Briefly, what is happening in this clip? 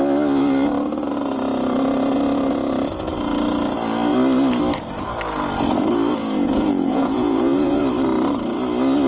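Yamaha YZ80 single-cylinder two-stroke dirt bike engine being ridden, its pitch rising and falling constantly with the throttle.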